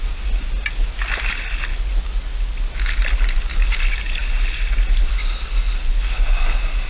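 Water splashing in irregular bursts as a hooked silver Prussian carp is drawn into a landing net and lifted out of the water, over a steady low rumble of wind on the microphone.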